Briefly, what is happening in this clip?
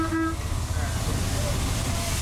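Heritage rail motor running along the track with a steady low rumble.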